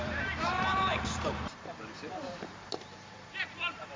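A man talking for the first couple of seconds, then quieter outdoor background with a single sharp knock about three seconds in and faint voices near the end.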